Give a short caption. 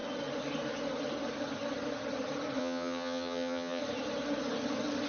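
Steady buzzing hum of a large mass of Kerala-strain Indian honeybees clustered at a hive entrance.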